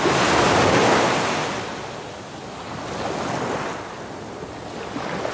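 Rushing water and surf sound, swelling strongly about a second in and fading, then two softer surges like waves.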